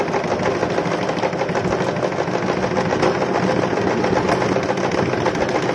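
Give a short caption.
Usha Janome Wonder Stitch electric sewing machine running steadily and faintly, its needle stitching rapidly in straight-stitch free-motion embroidery.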